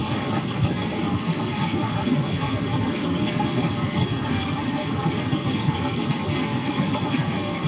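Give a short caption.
Flexwing microlight trike's pusher engine and propeller running steadily in cruise flight, an even drone with a rush of air that holds level throughout.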